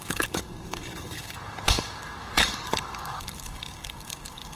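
Axe blows on a birch log on a chopping block: two sharp strikes about two thirds of a second apart, near the middle, followed by small clicks and cracks.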